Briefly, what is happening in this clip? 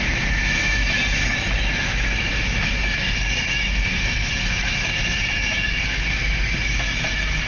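LNER Class 91 electric locomotive and its coaches rolling slowly past at a station platform: a steady rail running sound.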